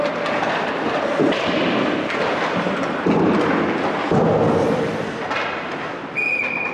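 Ice hockey practice on the rink: skates scraping across the ice with pucks and sticks knocking against the boards. Near the end a whistle blows one steady blast of about a second.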